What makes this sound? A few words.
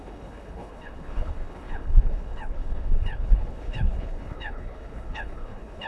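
goose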